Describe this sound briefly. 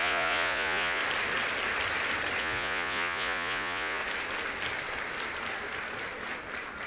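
Crowd applauding.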